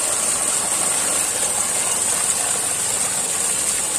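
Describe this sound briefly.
Water pouring out of a brick culvert's outlet and splashing down, a steady rush with a constant high-pitched hiss over it.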